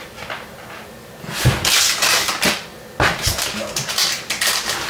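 Foil booster-pack wrapper crinkling and tearing as it is pulled open by hand, a run of loud crackles starting about one and a half seconds in, after a few soft rustles of cards being handled.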